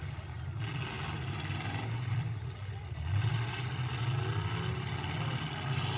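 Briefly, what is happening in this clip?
Demolition derby cars' engines running together in a loud, steady rumble.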